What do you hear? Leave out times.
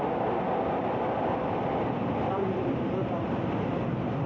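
Steady running noise of a Gyeongchun Line electric commuter train heard from inside the passenger car: wheels rumbling on the rails.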